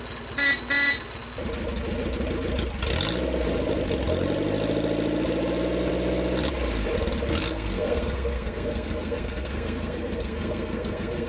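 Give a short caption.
1938 Indian Four's air-cooled inline four-cylinder engine running at idle after a warm kick start.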